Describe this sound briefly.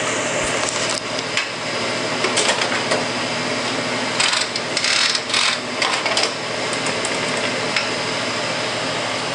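Kodak Carousel 4400 slide projector running, its cooling fan humming steadily.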